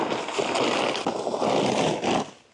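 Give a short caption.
Plastic bags rustling and crinkling, with small knocks of tools, as a pile on the floor is rummaged through by hand.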